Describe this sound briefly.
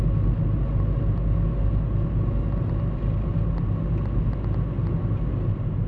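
A road vehicle driving at a steady speed, a continuous low rumble of engine, tyre and wind noise with a faint steady hum above it.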